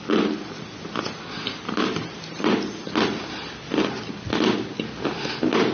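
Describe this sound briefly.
Close-up chewing of a mouthful of soft edible lump chalk of the 'Damsky Kapriz' variety.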